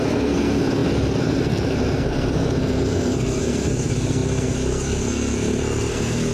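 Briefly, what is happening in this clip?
ATV engine running while riding, its pitch rising and falling again and again as the throttle is opened and eased off.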